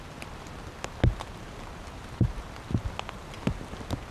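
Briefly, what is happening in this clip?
Scattered raindrops falling irregularly around the camp, a few of them landing loud and close.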